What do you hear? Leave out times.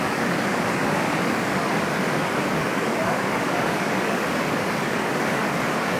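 Mountain stream rushing over rocks in small rapids: a steady rushing noise of flowing water.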